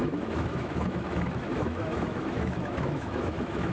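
A boat's engine running steadily, mixed with a low, uneven rumble of wind and water on open sea.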